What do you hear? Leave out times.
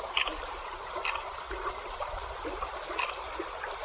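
Small river flowing steadily over shallows, an even babbling water sound, with a few faint short clicks here and there.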